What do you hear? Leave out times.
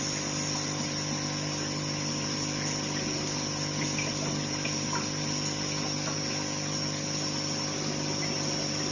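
Aquarium pump running: a steady electrical hum with a constant wash of moving water.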